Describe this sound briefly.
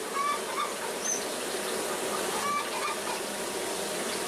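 Honey bee colony buzzing steadily around its opened comb.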